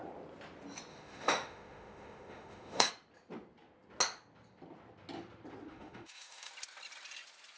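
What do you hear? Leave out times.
Golf club heads striking balls at a driving range.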